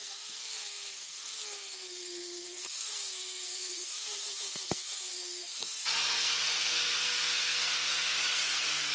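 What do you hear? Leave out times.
Angle grinder with an abrasive disc grinding rust off a steel pocket-knife blade. A motor whine wavers and dips as the blade is pressed against the disc, over a dense hiss of abrasion.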